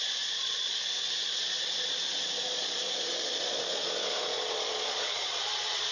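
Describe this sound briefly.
Steady, high-pitched insect drone filling the air.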